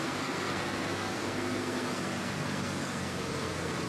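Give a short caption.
Street ambience with a small car's engine running as it drives toward the camera.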